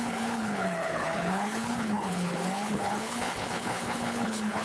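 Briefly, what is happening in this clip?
SR20DET 2.0 L turbo four-cylinder in an AE86 Trueno, heard from inside the cabin while drifting.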